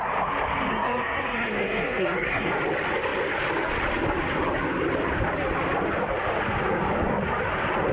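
Eurofighter Typhoon fighter jet flying low past, its twin turbofan engines making a steady, continuous rushing noise.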